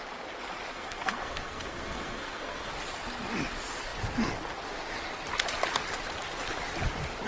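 Shallow creek running over a rocky streambed: a steady rush of water, with a few light clicks scattered through.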